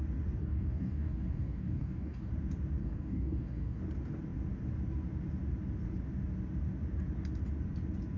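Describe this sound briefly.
Steady low rumble inside the cabin of a Boeing 787-9 airliner taxiing after landing, with a faint steady hum and a couple of small clicks.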